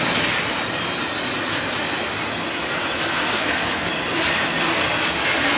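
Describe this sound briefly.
Double-stack intermodal freight train's well cars rolling past at steady speed: continuous rumble and hiss of steel wheels on rail, with scattered clicks and faint high wheel squeals.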